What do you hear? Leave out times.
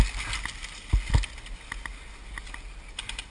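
Rustling of tactical gear with scattered clicks and knocks and low thumps on a body-worn camera as a crouching player moves.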